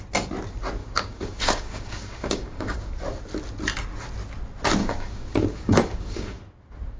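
Plastic wrapper being torn and crinkled off a sealed trading-card box, and the cardboard box being slid open and handled: a busy run of crackles, rustles and light knocks that dies down near the end.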